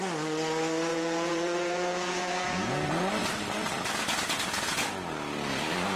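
Rally car engines at full cry: first a car held at high revs through a bend, then a Mitsubishi Lancer Evolution IX rally car revving hard and pulling away from the stage start, its engine rising sharply in pitch with a burst of rapid sharp cracks before settling into a steady note.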